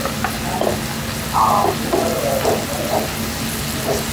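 Meat, king clam and vegetables sizzling on a tabletop griddle, with a few light clicks of chopsticks and dishes.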